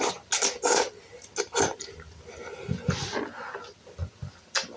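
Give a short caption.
Close-up chewing and slurping of noodles, with wet mouth clicks.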